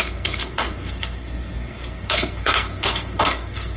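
Tarot deck being shuffled by hand: two runs of four quick, crisp card strokes, with a pause of about a second and a half between them.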